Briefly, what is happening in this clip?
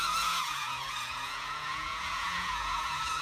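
A car spinning donuts: its rear tyres squeal continuously while the engine revs climb and drop again and again.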